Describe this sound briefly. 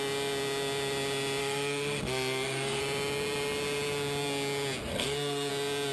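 A 270 micro sprint car's engine heard onboard at racing speed.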